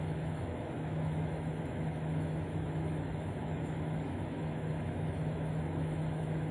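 A steady mechanical hum with an even hiss behind it and a constant low drone.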